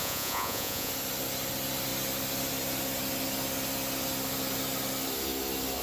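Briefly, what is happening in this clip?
A CNC machine running as it machines a metal part, a steady hiss with a hum of steady tones whose pitches shift now and then.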